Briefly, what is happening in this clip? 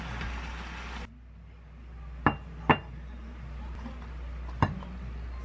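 A pan of curry simmering on a gas stove with a steady hiss while a spatula stirs it.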